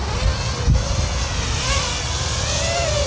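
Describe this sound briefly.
A small 3-inch FPV quadcopter on a 3S battery, with 1105 6000KV brushless motors and Gemfan 3025 props, flying acro: its motor-and-prop whine swoops up and down in pitch again and again as the throttle is punched and chopped and it sweeps past.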